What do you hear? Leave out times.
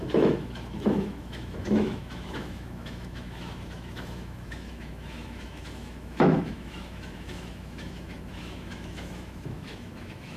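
Spring Flamingo bipedal robot walking.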